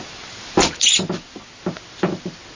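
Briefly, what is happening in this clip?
Irregular short rustles, taps and high squeaks, about a dozen, from someone handling and moving among clutter on the floor.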